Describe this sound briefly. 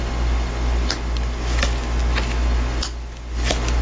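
Tarot cards being drawn off the deck and laid down on a cloth-covered table.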